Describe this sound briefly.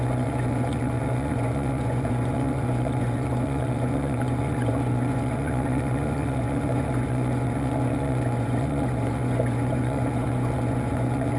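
Steady low hum of a saltwater aquarium's water pump, with a constant wash of water noise, picked up by a camera submerged in the tank.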